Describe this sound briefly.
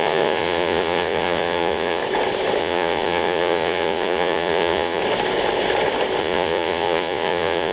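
Prolex electric mini food chopper.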